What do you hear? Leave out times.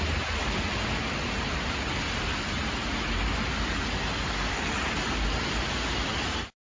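Steady rain falling, a continuous even hiss with a low rumble underneath.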